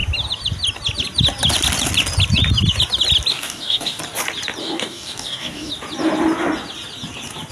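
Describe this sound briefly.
Newly hatched chicks peeping: many short, high cheeps repeat throughout.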